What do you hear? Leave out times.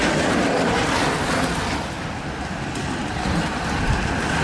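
A pack of road-racing cyclists riding past.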